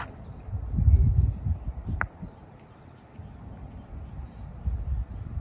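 Outdoor ambience: a bird gives short, high, slightly falling whistled calls about once a second. Gusty low rumble of wind on the microphone runs underneath, and a single sharp click comes a little past one and a half seconds in.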